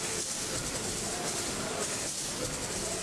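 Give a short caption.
Bratch triple-expansion steam pumping engine running: a steady mechanical clatter of its moving rods and valve gear with a hiss of steam.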